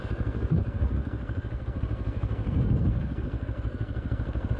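Morbidelli X-Cape 650 motorcycle's parallel-twin engine running at low revs with a steady, even pulse as the bike rolls slowly.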